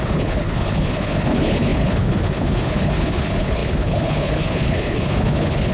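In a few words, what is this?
rumble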